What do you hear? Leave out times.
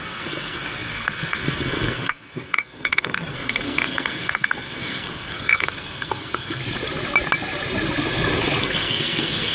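Underwater ambience picked up by a camera moving over a reef.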